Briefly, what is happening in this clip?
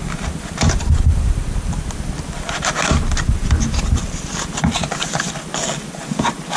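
A cardboard product box handled and opened by hand.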